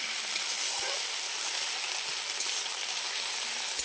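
Ginger, garlic and green chilli paste frying in hot oil in a wok, a steady hiss of sizzling.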